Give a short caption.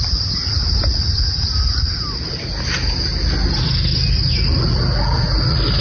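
Outdoor ambience: a steady high-pitched insect drone throughout.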